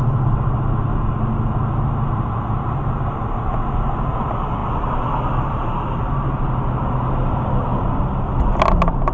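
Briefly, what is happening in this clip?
Car engine and tyre noise heard from inside the cabin while driving at highway speed.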